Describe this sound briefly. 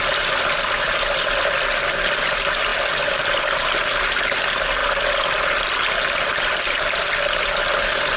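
Small brook flowing: steady running water with fine trickling.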